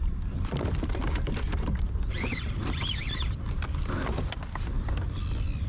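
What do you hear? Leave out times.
Fishing reel's drag whining in short bursts, rising and falling in pitch, as a hooked fish pulls line off, with knocks and clicks from the rod being pulled from its holder in between.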